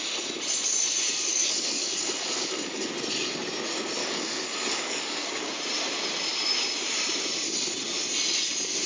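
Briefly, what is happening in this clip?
Loaded container flatcars of a long freight train rolling past at close range.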